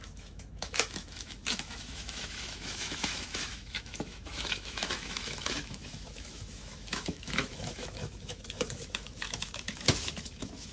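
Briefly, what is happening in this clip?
Blue plastic wrapping being crinkled and torn off a cardboard box by hand: a steady run of rustles and crackles with frequent sharp snaps.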